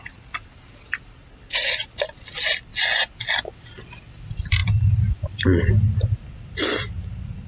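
A few sharp clicks, then a run of short rustling noises close to the microphone, as a webcam is handled. About halfway through, a low rumble comes in under a murmured "mm hmm."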